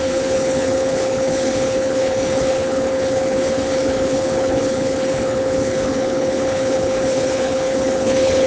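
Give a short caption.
Abrasive blasting in a sandblast cabinet: a steady hiss of air and grit from the blast nozzle on the knurled metal parts of a tap reseating tool, with a steady hum underneath.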